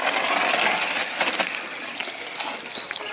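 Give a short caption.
A mountain bike rolling down a steep dirt descent and passing close: tyres crunching over loose soil and stones.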